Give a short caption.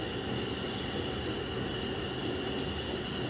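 An R142 subway car running at speed through a tunnel, heard from inside the car.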